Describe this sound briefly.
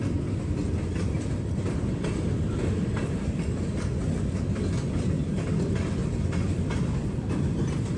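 Freight train of Kansas City Southern de México gondola cars rolling past: a steady low rumble with the clatter and clack of steel wheels over rail joints.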